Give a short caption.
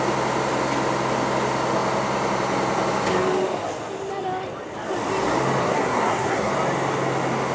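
A MacDonald Johnston MNL front-loader garbage truck on a Mitsubishi FUSO chassis.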